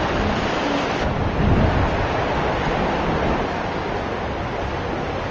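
Fast Provo River rapids rushing over rocks: a steady, even rush of white water, with a brief low rumble about one and a half seconds in.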